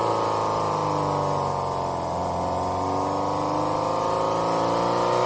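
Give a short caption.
Homemade optical engine-sound generator imitating a Subaru EJ20 flat-four with equal-length exhaust as heard from inside the car, revving up and down through the mid range in repeated accelerations.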